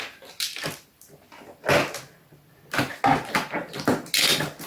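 Plastic foam-dart blaster parts and packaging handled in a cardboard box: a run of scattered clicks, knocks and rustles, the sharpest knock about two seconds in and a brief rustle near the end.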